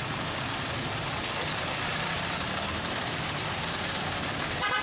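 Light trucks' engines running as they cross a railway level crossing at low speed, with steady road traffic noise. A short higher-pitched tone sounds about five seconds in.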